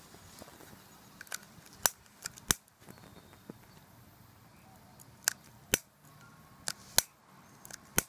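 About six sharp clicks at irregular intervals of a second or so: the igniter of a torch lighter being clicked while its flame fails to stay lit.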